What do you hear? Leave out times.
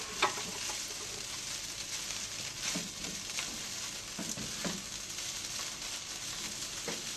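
Fried rice sizzling in a frying pan while it is stirred.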